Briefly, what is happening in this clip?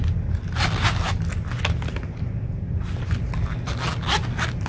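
The zipper of a small Juicy Couture zip-around wallet being run open and closed in short rasping strokes, with clicks and rustles from handling the wallet.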